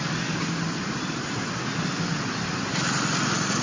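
Steady outdoor background noise: a low hum under an even hiss, turning louder and hissier about three seconds in.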